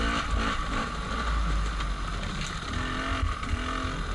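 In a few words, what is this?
dirt bike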